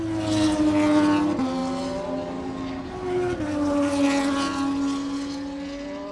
british motorcycle grand prix 2022 ... moto two ... free practice one ... dpa 4060s on t bar on tripod to zoom f6 ...
5 August 2022, 10:49